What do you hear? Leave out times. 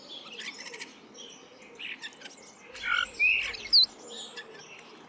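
Birds chirping and whistling in short, scattered calls.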